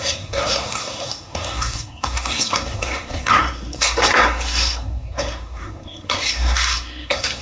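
Metal utensil stirring thick cake batter in a stainless steel bowl, scraping and clinking against the sides in an irregular rhythm, with two louder knocks about three and four seconds in.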